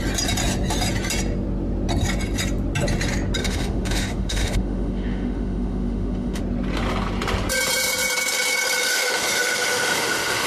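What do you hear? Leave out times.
A coil whisk clinks and scrapes against a saucepan while stirring caramel.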